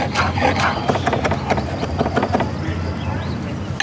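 Knife chopping sage and oregano leaves finely on a wooden cutting board, about four quick strokes a second, easing off after two and a half seconds. Near the end come two loud knocks of the knife on the board.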